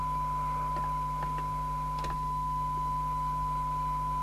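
Steady 1 kHz test tone from the Jopix GS60 CB radio receiving a tone-modulated test signal during a 20 dB SINAD sensitivity measurement, with a low steady hum underneath. A few faint clicks come about one and two seconds in.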